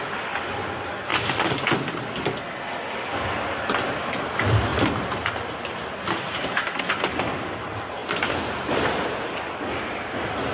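Foosball table in play: a rapid, irregular run of sharp clacks and knocks as the ball is struck and passed by the plastic figures and the rods are slammed, over a steady murmur of hall ambience.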